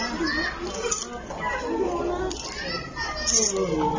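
Indistinct overlapping voices of children and adults talking and calling out, over a steady low hum.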